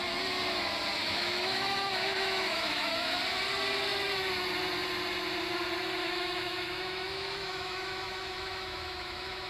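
Electric motors and propellers of a scratch-built RC flying-saucer multirotor whining in flight. The pitch wavers with the throttle for the first few seconds, then holds steady and slowly grows fainter.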